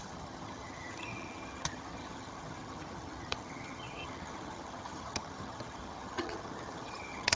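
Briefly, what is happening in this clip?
Small wood fire in a hobo stove crackling, with a few sharp snaps.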